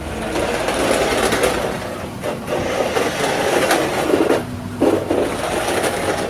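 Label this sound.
RC car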